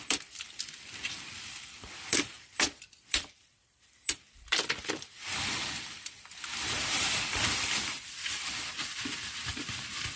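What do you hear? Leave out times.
Clear plastic bag crinkling and rustling as hands rummage through it.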